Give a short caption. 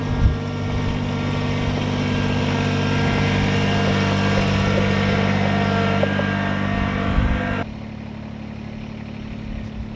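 Compact tractor engine running steadily as it carries a load in its front loader, with a few knocks and clatters.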